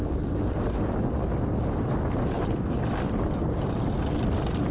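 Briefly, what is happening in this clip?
Wind buffeting the microphone and tyres rolling over a rough dirt and stone track as a mountain bike descends at speed, with scattered knocks and rattles from the bike over bumps.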